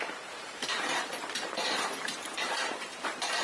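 Irregular clicks, knocks and scrapes of hand work on a building site with a dirt floor, about a dozen in four seconds, the loudest nearly two seconds in.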